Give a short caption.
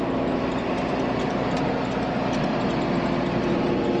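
John Deere 4755 tractor's six-cylinder diesel engine running steadily at working speed.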